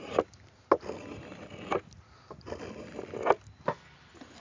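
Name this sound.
wood rasp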